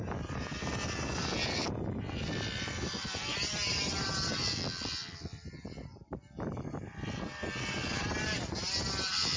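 Control-line stunt model airplane buzzing as it flies its circle. The pitch of the motor and propeller swells and falls as it works through the aerobatic manoeuvres, over a steady low rumble of wind on the microphone.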